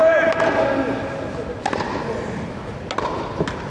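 Tennis ball struck by rackets in a rally on a grass court: a serve and the shots after it, three sharp pops about a second and a quarter apart. A fainter tick comes shortly after the last hit.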